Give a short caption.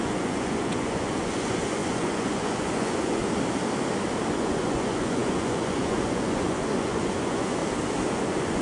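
Ocean surf: small waves breaking and washing up over wet sand, a steady, unbroken rush of water.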